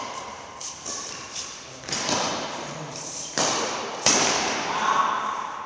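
Badminton rally: rackets striking a shuttlecock, about five sharp hits spaced one to two seconds apart, each ringing on in the echo of a large hall.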